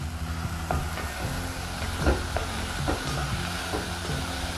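Chopped carrots, French beans and onions sizzling in hot oil in a nonstick pan, stirred with a wooden spatula that scrapes and gives a few sharp knocks against the pan.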